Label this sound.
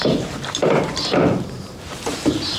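knocking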